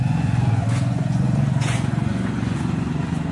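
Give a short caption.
An engine running steadily with a low hum, fading gradually as it draws away, with a few light footsteps on concrete.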